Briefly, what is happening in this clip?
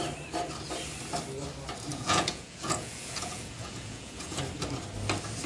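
Screwdriver scraping and clicking against screws and metal parts as the battery box of a gas water heater is worked loose.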